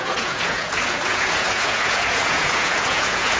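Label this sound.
audience applause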